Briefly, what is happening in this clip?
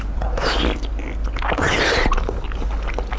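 Close-miked eating: a person biting into and chewing soft food, with wet mouth clicks and smacks coming in irregular bursts.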